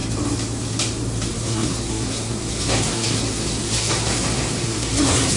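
Ground beef sizzling steadily as it is added a little at a time to a hot stainless steel pot of butter and onions, with a few light clicks.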